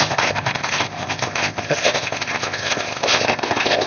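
Thin plastic bag of peanuts crinkling and rustling as it is squeezed and twisted by hand, with rapid crackling and clicking from the peanuts inside.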